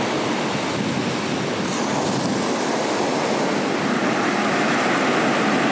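Ocean surf breaking and washing on a beach, a steady rushing noise, with some wind on the microphone.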